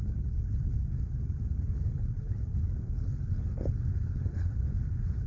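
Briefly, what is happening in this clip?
Steady low rumble of a car's road and engine noise heard inside the cabin while driving on a snow-covered road.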